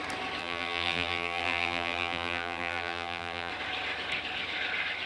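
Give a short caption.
Diesel-electric locomotive on an empty coal train passing close, its engine running with a steady turbocharger whine. The sound holds.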